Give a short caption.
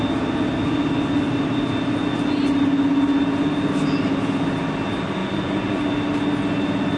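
Heavy industrial plant machinery running: a loud, steady drone with a low hum that slowly swells and eases, and fainter steady whines above it.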